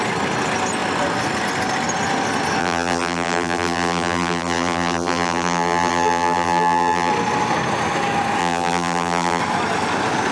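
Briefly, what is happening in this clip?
Engines of tracked military vehicles, self-propelled guns, running steadily as they move slowly past in a column, with a faint drawn-out whine above the engine noise.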